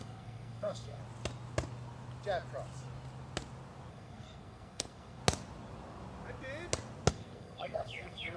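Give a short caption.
Punches landing on handheld boxing focus mitts: an irregular series of sharp slaps.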